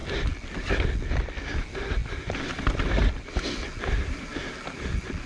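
Evil Wreckoning LB mountain bike descending a dirt trail: tyres rolling over dirt, roots and leaves under a low rumble, with frequent short knocks and rattles from the bike.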